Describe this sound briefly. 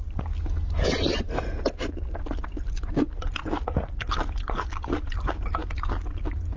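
Close-miked eating sounds.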